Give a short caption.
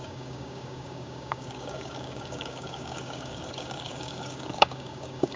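Water being squeezed from a plastic bottle into a PVC condensate drain trap to prime it.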